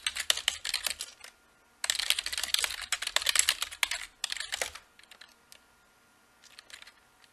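Computer keyboard typing: two fast runs of keystrokes, each a couple of seconds long with a short pause between, then slower scattered key presses.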